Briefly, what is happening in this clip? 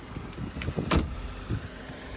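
Ford Fiesta engine idling steadily, heard from inside the car, with handling knocks and rustles.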